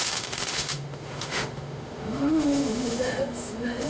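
Vegetable medley poured from a plastic bag into a slow cooker pot: bag crinkling and a quick clatter of vegetable pieces for the first second and a half, then a faint voice in the background.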